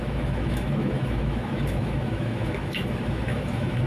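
Eating sounds: a few small clicks of metal cutlery against a plastic food container as rice is scooped, the clearest about two and a half seconds in, with chewing between them.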